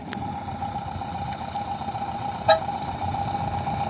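Volkswagen box truck's engine running low as it approaches slowly, with a steady high-pitched tone throughout and one short, sharp toot about two-thirds of the way in, the loudest sound.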